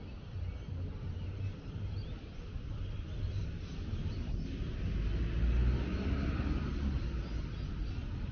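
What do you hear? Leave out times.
Street traffic on a city road: cars driving past with a steady low rumble.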